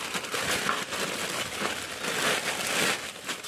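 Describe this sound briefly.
Plastic courier mailer bag being handled and opened by hand.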